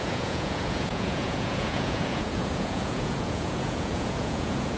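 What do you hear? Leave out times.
Waterfall pouring over a rock ledge into a rocky pool, a steady rushing of water.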